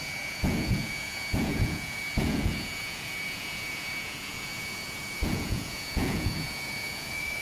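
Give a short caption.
Jet engine of the Bone Shaker jet truck running with a steady high whine.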